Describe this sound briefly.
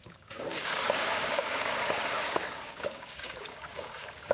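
Water sloshing and splashing as hands squeeze and knead chicken gizzards in a woven bamboo basket of foamy water.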